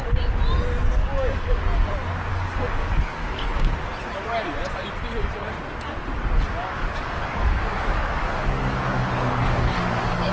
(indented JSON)
{
  "title": "Sullivan House Alternative High School, Southside",
  "description": "Sullivan House Alternative School, Field, Basketball, Hopscotch, High School, Kids, Playing, South Side, Chicago",
  "latitude": "41.74",
  "longitude": "-87.57",
  "altitude": "182",
  "timezone": "Europe/Berlin"
}